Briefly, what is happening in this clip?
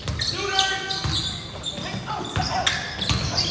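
Sounds of a basketball game in a large gymnasium: a basketball bouncing on the hardwood floor amid constant voices from players and spectators, all echoing in the hall.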